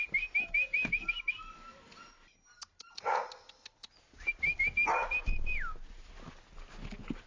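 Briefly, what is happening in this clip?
Hungry Siberian husky puppies whining and yipping.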